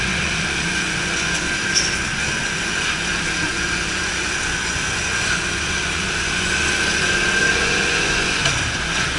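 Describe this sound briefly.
Motorcycle engine running steadily while riding slowly in traffic, with road and wind noise.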